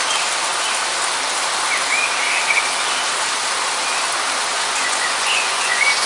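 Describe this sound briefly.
Steady rain falling, an even hiss.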